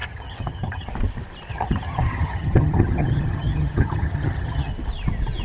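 Steady low rumble of wind and water around a boat, with scattered small knocks and clicks as a fish is handled in a landing net on the deck. A few faint high falling chirps sound near the end.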